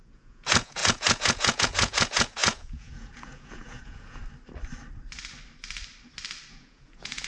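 Airsoft rifle firing a quick string of about a dozen evenly spaced shots over two seconds, followed a few seconds later by a few more scattered shots and a short burst.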